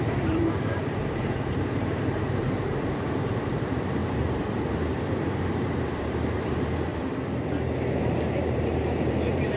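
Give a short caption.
A river in flood rushing steadily past.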